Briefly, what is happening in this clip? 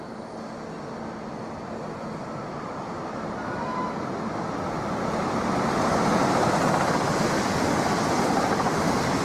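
High-speed electric passenger train passing through the station without stopping.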